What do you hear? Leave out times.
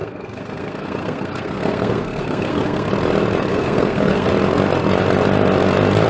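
Homemade pulsejet made from an empty gas canister, burning alcohol vapour, catching on ignition and running.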